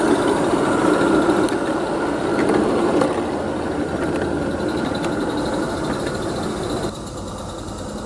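Roundhouse Dylan, a small live steam garden-railway locomotive, running along the track hauling coaches past close by with a rapid, even exhaust beat, growing fainter as the train moves away. The sound drops suddenly to a quieter, more distant run about seven seconds in.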